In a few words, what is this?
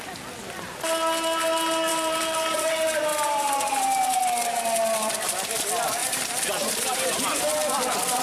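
starting horn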